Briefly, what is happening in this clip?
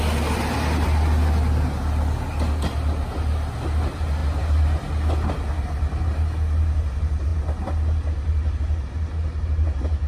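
JR Shikoku KiHa 185 series diesel railcars pulling away under power. The engine sound fades steadily as the train recedes, with a few sharp clicks of wheels over rail joints.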